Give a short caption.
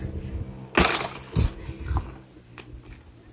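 Axe chopping a dry dead branch.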